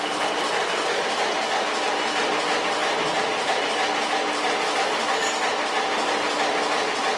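Loud, steady mechanical rattling noise with a fast, continuous clatter.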